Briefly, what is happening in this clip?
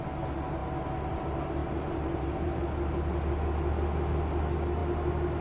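Steady drone of a moving road vehicle heard from inside its cabin: engine and tyre rumble with a few humming tones that drift slowly upward.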